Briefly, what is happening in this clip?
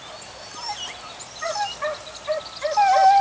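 A pack of fox hounds giving tongue as they run a trail.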